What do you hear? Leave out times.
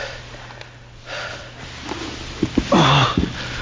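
People breathing hard and gasping after grappling on a mat, with a few light knocks.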